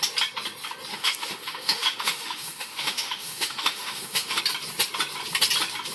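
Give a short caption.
12 hp single-cylinder diesel engine starting up and running with a rapid, even chugging beat that grows steadily louder, driving a chaff cutter through a long flat belt.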